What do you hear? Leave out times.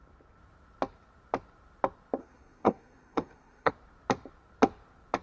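Hatchet chopping into a log section.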